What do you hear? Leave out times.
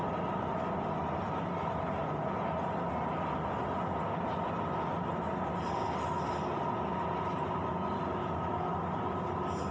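Siemens Inspiro metro train running through a tunnel, heard from inside the front car: a steady rumble of wheels on rail with a few steady high tones over it.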